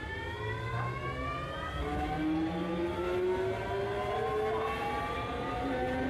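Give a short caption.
Kintetsu 7000 series train's Mitsubishi GTO-VVVF inverter and traction motors pulling away from a stop.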